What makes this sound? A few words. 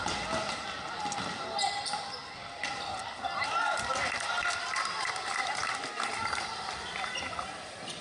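basketball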